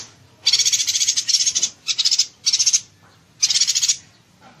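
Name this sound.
songbird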